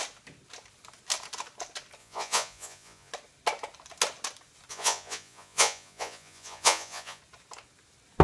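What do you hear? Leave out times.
Irregular clicks, knocks and metallic clinks from the metal and plastic parts of a homemade slingbow as its accessories are taken off and a spincast fishing reel is fitted.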